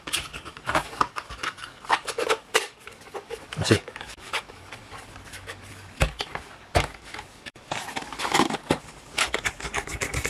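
Plastic clicks and taps from a white PVC cable channel being handled as its lid is pressed onto the base, with a couple of sharper knocks about six and seven seconds in.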